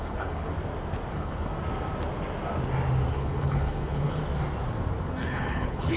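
Low, steady rumble of street traffic, swelling as a vehicle passes in the middle; a voice starts near the end.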